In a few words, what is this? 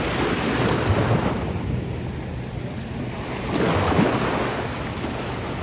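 ocean waves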